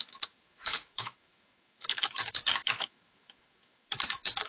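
Typing on a computer keyboard: four short runs of keystrokes with brief pauses between them.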